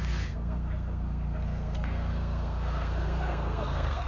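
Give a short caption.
CFMoto 1000 ATV's V-twin engine running under load as it climbs a steep gully.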